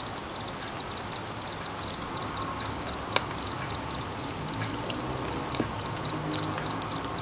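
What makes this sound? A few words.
cricket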